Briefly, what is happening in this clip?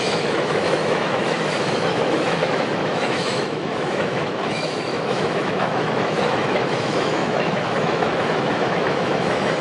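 Freight cars, tank cars and autoracks, rolling across a steel girder railway bridge: a steady, loud noise of wheels running on the rails, with faint high wheel squeals coming and going.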